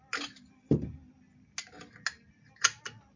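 Irregular small metal clicks and taps, about six in all, as the round cover at the end of a Singer 18-22 sewing machine's free arm is handled and fitted.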